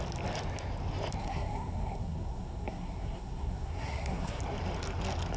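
Baitcasting reel cranked by hand while playing a hooked fish, with scattered faint clicks over a steady low hum.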